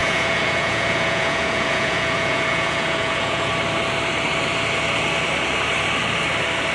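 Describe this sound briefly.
Diesel engines of railroad maintenance-of-way machines running steadily with a constant hum.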